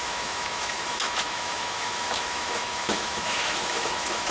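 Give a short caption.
Fingers pressing and smoothing fabric down onto a zipper held by double-sided tape: light rubbing and scratching with a few scattered small clicks.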